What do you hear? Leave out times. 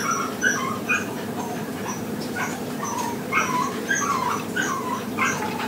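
Cocker spaniel puppies whimpering in short, high squeaks while they eat.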